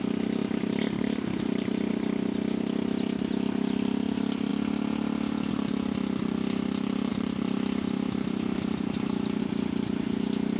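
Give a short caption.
Small engine driving a rope hoist winch at a mine shaft, running steadily at an even speed.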